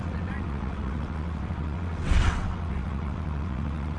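Outdoor ground ambience: faint distant voices over a steady low hum, with one short loud rush of noise about two seconds in.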